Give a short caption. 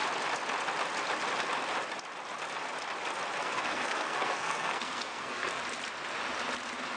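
Rain and hail falling in a steady, dense hiss. The sound changes abruptly a couple of times.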